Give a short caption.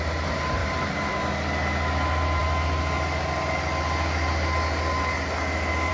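Heavy diesel truck engine running with a steady low drone and a thin steady whine, its pitch shifting a little now and then.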